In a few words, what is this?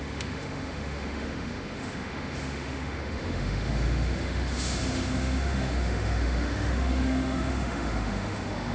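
bus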